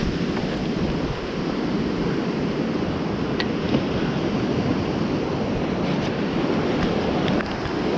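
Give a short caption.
Surf breaking and washing up a sandy beach, with steady wind on the microphone. A few faint sharp clicks come through now and then.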